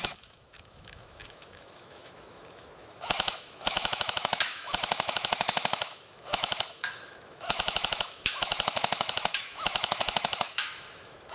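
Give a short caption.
Automatic gunfire in repeated bursts of rapid, evenly spaced shots.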